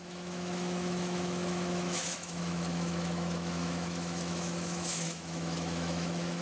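Trailer-mounted wood chipper running loud and steady, with a strong engine hum, as green leafy pepper tree branches are fed into it. Twice, about two and five seconds in, a brief harsh crackle sounds as the branches are chewed, and the engine dips.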